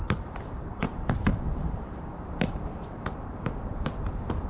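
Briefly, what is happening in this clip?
A football being struck again and again, heard as about a dozen sharp, irregular thwacks, over a low steady rumble.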